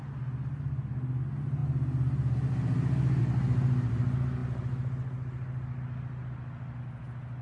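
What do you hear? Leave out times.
Street traffic.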